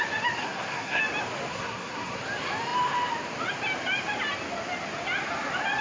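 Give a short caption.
Muddy floodwater rushing down a street in a steady, heavy torrent, with people's voices talking and exclaiming over it.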